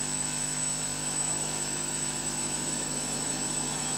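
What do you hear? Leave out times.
Steady electrical hum made of several fixed tones, from the audio feed of a nest webcam, over a faint even hiss.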